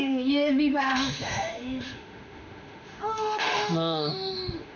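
A baby's long, held singsong vocalising, then stainless-steel bowls and a plate clinking and ringing as they are handled. There is one sharp clang about three and a half seconds in, with short baby vocal sounds around it.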